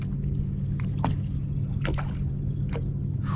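Steady low hum with water lapping and slapping against a bass boat's hull in irregular short knocks, and a brief splash near the end.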